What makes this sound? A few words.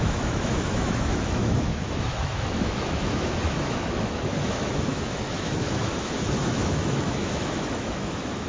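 whitewater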